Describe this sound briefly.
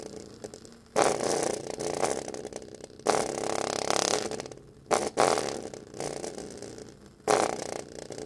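Tiny full-range speaker driver overdriven with bass from the subwoofer channel of an Acoustic Energy Aego M amplifier, its cone at extreme excursion giving a harsh, buzzing, rattling distortion instead of clean bass.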